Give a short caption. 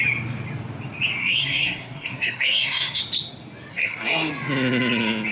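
Caged red-whiskered bulbuls (chào mào) chirping and singing in short, repeated bursts of high notes.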